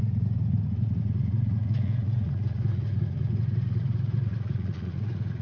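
2016 Scion FR-S's 2.0-litre flat-four boxer engine idling steadily through a SuperTrapp exhaust, a low even drone.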